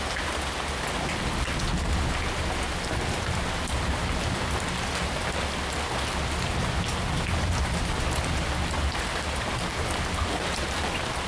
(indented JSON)
{
  "title": "富陽自然生態公園, 大安區, Taipei City - Rain and Thunder",
  "date": "2015-07-04 18:16:00",
  "description": "Thunder, in the park, Rainy Day, Abandoned military trenches\nZoom H2N MS+XY",
  "latitude": "25.02",
  "longitude": "121.56",
  "altitude": "24",
  "timezone": "Asia/Taipei"
}